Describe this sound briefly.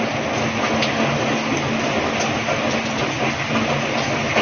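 Heavy rain falling steadily, a dense even hiss with scattered sharp drip ticks. A faint low hum runs underneath.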